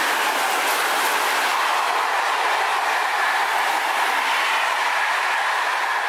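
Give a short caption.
Intermodal freight train's wagons rolling past at speed: a loud, steady rush of wheels on rails.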